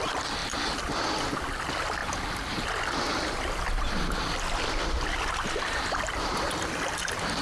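Wind buffeting the microphone in gusts over the wash of small waves at the shore, with a few faint clicks.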